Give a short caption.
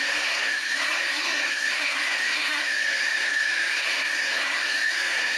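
Cobra 2206 2100KV brushless motors spinning 5045 propellers on a 220-size FPV racing quadcopter in flight, a buzzing whine whose pitch wavers up and down constantly with throttle.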